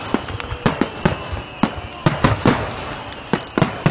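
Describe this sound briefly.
Aerial fireworks bursting in rapid, continuous volleys of sharp bangs.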